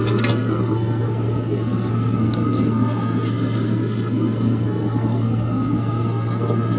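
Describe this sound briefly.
A steady low mechanical hum.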